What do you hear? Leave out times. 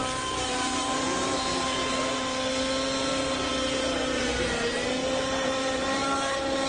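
Align T-Rex 700N nitro RC helicopter in flight: its glow engine and spinning rotors make a steady high-pitched whine.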